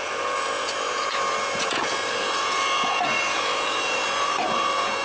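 Hydraulic log splitter running with a steady hum as its ram forces a log apart. The wood gives three sharp cracks, a little over a second apart, as it splits.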